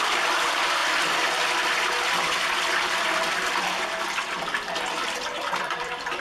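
Toilet flushing: water rushing loudly into the bowl, slowly easing over the last few seconds as the flush dies down.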